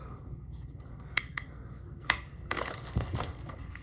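Cardboard packaging and plastic doorbell parts being handled and set down, light rustling broken by a few sharp clicks and taps in the middle of the stretch.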